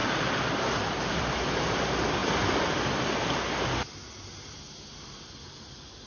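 Sulphur spring water rushing and churning as it pours out, a steady loud rush that cuts off abruptly about three and a half seconds in to a faint outdoor background.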